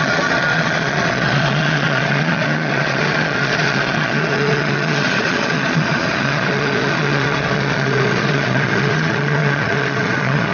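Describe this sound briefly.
Diesel engines of a skid-steer loader and a dump truck running steadily during snow loading.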